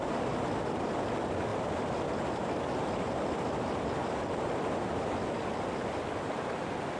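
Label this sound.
water, rain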